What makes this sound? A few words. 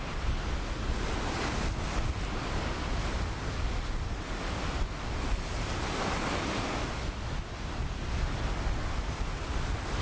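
ocean waves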